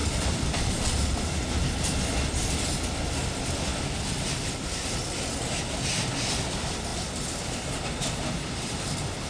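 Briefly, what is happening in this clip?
Freight train wagons rolling past, wheels clacking over rail joints with a low rumble that slowly fades as the last wagons go by.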